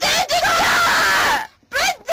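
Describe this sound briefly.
A puppeteer's high-pitched voice screaming loudly without words. It goes in quick short yells.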